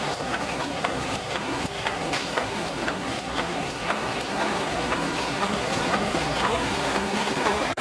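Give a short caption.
Reel-to-pack converter, an eight-colour continuous-stationery printing machine, running at speed: a steady, dense mechanical clatter with a fast, even ticking rhythm.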